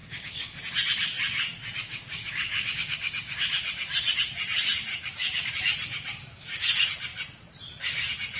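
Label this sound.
bird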